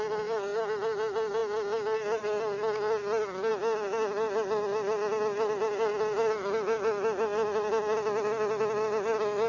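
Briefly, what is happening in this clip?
Housefly buzzing in continuous flight, a steady buzz whose pitch wavers slightly.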